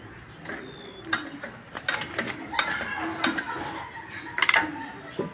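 Irregular metallic clicks and clinks of hand tools and parts on a Toyota Hilux's rear drum brake assembly as the brake shoes are worked on, with a louder cluster of clicks near the end.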